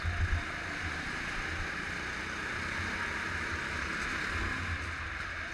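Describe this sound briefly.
Rental go-kart engine running hard around an indoor track, heard onboard, its pitch rising and falling as the kart brakes and accelerates through the corners, with occasional low thumps.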